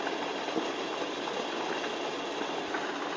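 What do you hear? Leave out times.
Steady background noise: an even hiss and hum with faint scattered ticks, and no clear event.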